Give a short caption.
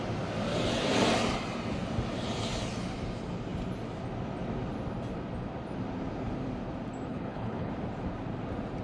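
Steady road traffic noise.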